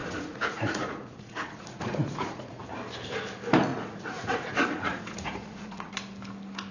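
White Swiss Shepherd dog panting, with a few sharp clicks among the breaths.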